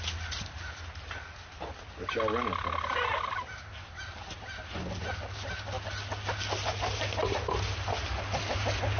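Domestic chickens clucking, with a loud squawking call about two seconds in and more short calls near the end, as the flock runs for cover: alarm calls of the kind given when a predator may be coming in.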